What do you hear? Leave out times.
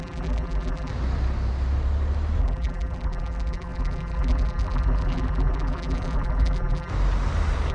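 Car driving through city traffic: a steady low rumble of engine and tyre noise.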